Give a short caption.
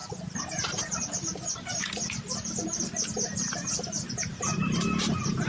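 Wood fire crackling under a corrugated metal sheet of roasting snails: frequent sharp pops and ticks over a steady hiss, with shells clicking as they are set down on the hot metal.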